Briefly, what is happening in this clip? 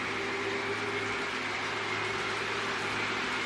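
Lionel GE Evolution Hybrid O-gauge model train running on its track, a steady rolling rumble of the wheels and motor with a low steady hum under it.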